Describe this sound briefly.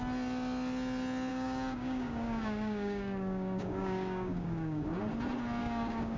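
Racing car's engine heard from inside its stripped cabin, run hard at high revs around a circuit.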